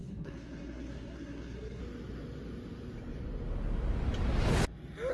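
A steady rumbling, rushing noise that swells loudly over about a second and a half, then cuts off abruptly about four and a half seconds in. A brief sliding tone follows.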